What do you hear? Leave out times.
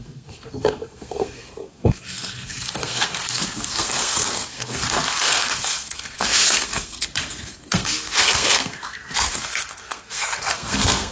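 Ceramic bowls set down on a table.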